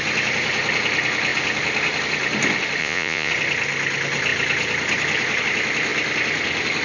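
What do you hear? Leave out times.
Kubota B1502 compact tractor's diesel engine idling steadily.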